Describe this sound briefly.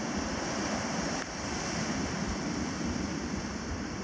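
Ocean surf breaking and washing up a sandy beach, a steady rushing noise with a heavy low rumble.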